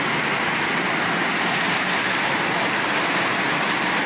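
Steady, even hiss of outdoor city street ambience, with no distinct sound standing out.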